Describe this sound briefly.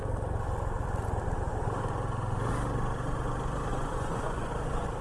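Yamaha FZ25's 249 cc single-cylinder engine running at a steady cruise, with wind noise on the handlebar-mounted camera.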